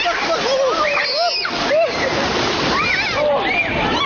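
Rushing, churning water of a wild-water slide channel splashing over the camera, with people shrieking and shouting over it in short rising and falling cries.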